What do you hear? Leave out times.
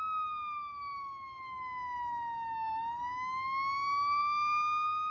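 Fire truck siren sounding a slow wail.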